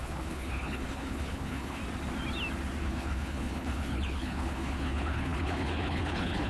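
Diesel locomotive engine running with a low, steady drone that grows louder from about five seconds in.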